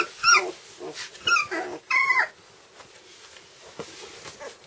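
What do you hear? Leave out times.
Litter of two-week-old red standard poodle puppies whimpering and squeaking: many short, high-pitched yips and whines overlapping.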